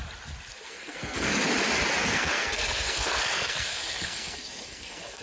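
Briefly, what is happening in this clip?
Small waves washing onto a beach.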